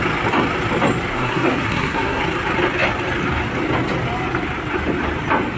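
Diesel engine of an ACE F180 hydra crane running at low revs as the crane reverses slowly, with several short, sharp knocks over the steady engine hum.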